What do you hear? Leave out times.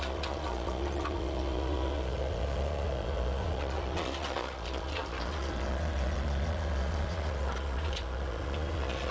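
Mini excavator's diesel engine running steadily, heard from inside the cab, with a few sharp knocks and scrapes as the bucket works over broken asphalt slabs.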